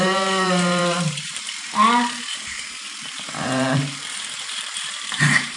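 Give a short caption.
A child's battery-powered electric toothbrush running in the mouth with a faint steady buzz, its battery run down. Long open-mouthed 'aah' voice sounds come over it.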